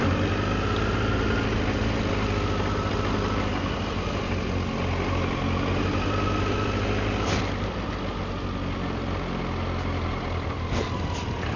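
An engine idling steadily, with a brief click about seven and a half seconds in and another near the end.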